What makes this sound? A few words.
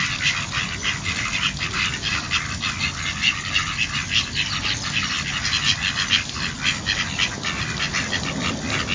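duck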